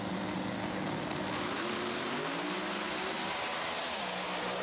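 Pro Mod door-slammer drag cars at full throttle: engines held at high revs, then launching and accelerating hard, the pitch dropping and climbing again as they pull away, with a loud rush as one car passes close about four seconds in.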